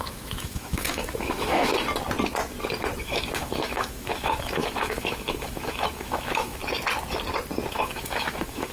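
Close-miked chewing and biting of a bone-in chicken wing: irregular crisp clicks and crunches as the meat is bitten and pulled off the bone and chewed.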